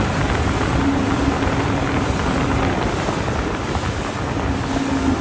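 Fishing boat running at speed: a steady engine hum under heavy wind rushing over the microphone and the rush of water.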